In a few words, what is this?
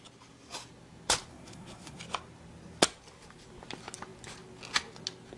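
hobby knife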